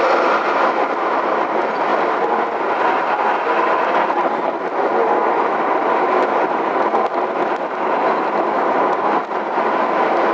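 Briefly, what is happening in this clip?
Steady road and tyre noise heard from inside a moving car.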